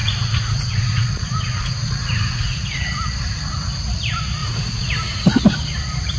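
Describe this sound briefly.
Forest ambience: a steady high insect drone, with short falling chirps scattered through it over a low steady rumble.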